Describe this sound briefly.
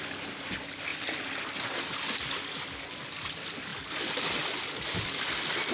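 Small lake waves lapping and splashing against shoreline rocks, a steady wash of water noise.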